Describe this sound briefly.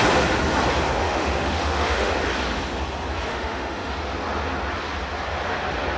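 Jet engines of a Batik Air Airbus A320-214 (CFM56) on its landing rollout.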